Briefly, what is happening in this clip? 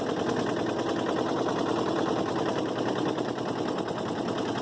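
Boat engine running steadily, a constant hum with a fast, even rattle of firing pulses.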